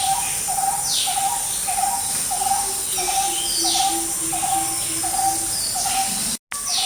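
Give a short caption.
Small birds chirping over a steady high insect hiss.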